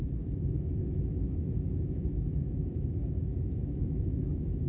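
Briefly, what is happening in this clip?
Steady low rumble of an airliner in flight as heard inside the cabin: jet engine and airflow noise, unchanging throughout.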